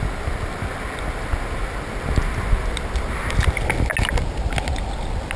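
Muffled moving river water heard underwater through a GoPro's waterproof housing, a low rushing haze. A short cluster of sharp clicks and knocks comes a little past the middle.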